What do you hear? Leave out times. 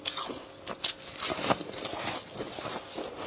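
Close-up crunching and chewing of a mouthful of snowy freezer-frost ice, many sharp crunches in quick succession.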